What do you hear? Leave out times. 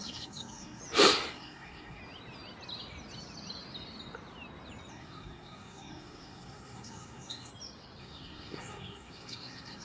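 Outdoor woodland ambience with birds chirping and twittering on and off.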